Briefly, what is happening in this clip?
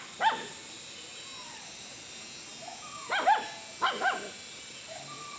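Puppies yelping and barking while they play-fight, in short high calls that come in clusters of two to four, some sliding down in pitch.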